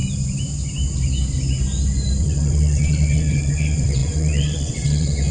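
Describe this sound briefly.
Farm poultry and other birds calling over a steady low hum: many short chirps throughout.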